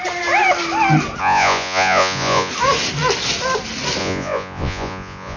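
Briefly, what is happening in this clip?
Newborn German Shorthaired Pointer puppy whimpering and squealing in a quick run of short, high, rising-and-falling cries, while it is handled for tail docking and dewclaw removal.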